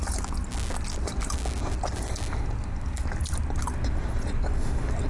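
A person biting into a steak fry and chewing it, with many small irregular crunches and mouth clicks over a low steady hum.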